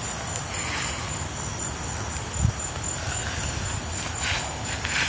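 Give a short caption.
Crickets trilling in a steady high-pitched chorus.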